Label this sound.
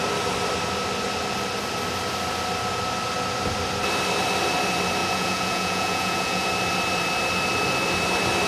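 machinery hum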